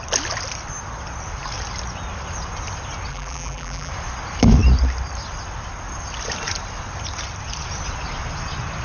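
Steady low outdoor rumble of wind on the microphone, broken by one sharp knock about halfway through.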